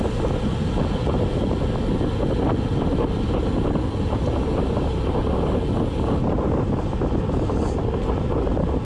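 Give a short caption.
Loud, steady wind buffeting the microphone of a handlebar-mounted camera on a road bike coasting downhill, the rush of air from the bike's speed, heaviest in the low end.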